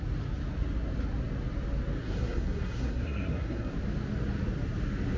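Street traffic ambience: a steady low rumble of vehicles on the road, with no single event standing out.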